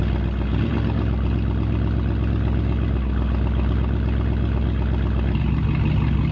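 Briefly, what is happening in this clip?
Chevrolet Camaro 2SS's 6.2-litre V8 starting up.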